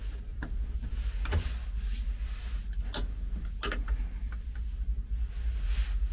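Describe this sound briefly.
Wall light switches being clicked by hand.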